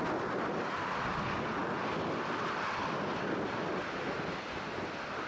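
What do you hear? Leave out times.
Ryanair Boeing 737's jet engines at takeoff power during its takeoff roll.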